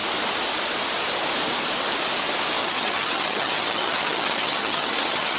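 Steady, even hiss with no separate sounds in it.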